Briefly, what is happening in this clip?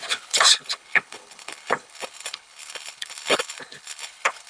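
Household objects being handled and set down while tidying a room: irregular clatters and knocks in short clusters, with brief quiet gaps between them.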